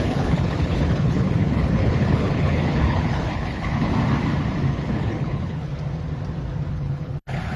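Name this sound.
roller coaster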